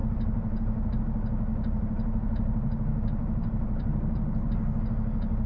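Semi-truck's diesel engine idling in the cab while stopped, a steady hum, with a light ticking about three times a second.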